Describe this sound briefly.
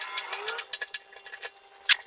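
Scattered light metallic clicks and clinks of tools and fasteners as the dust extractor motor is worked loose from its wall mounting board.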